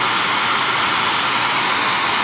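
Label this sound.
hair dryer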